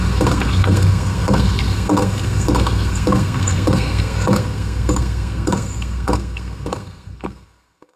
Sveio, Norwegen - Norway, Kjekse, cottage, down spout
At a wooden cottage in the small bay Kjekse. The sound of water dripping down the down spout of the house.
international sound scapes - topographic field recordings and social ambiences